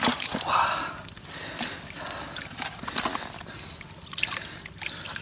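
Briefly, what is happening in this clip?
Live catfish and climbing perch thrashing in a plastic bucket with a little muddy water.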